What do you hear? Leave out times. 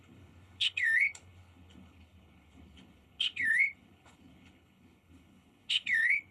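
Chestnut-capped babbler (kaso-kaso) singing.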